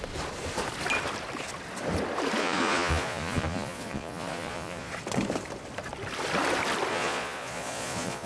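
Water rushing and splashing along the hull of a small boat under way, swelling and easing every second or two, with wind on the microphone.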